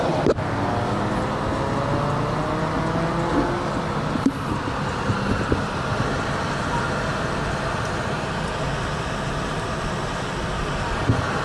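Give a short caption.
Car engine and road noise heard from inside the cabin.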